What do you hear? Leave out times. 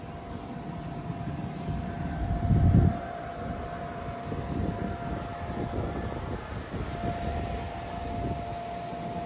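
Electric inflatable blower running with a steady whine, keeping a bounce house inflated.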